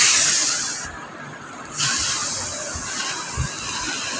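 A long hissing "shh" sound, breaking off for about a second and then going on again.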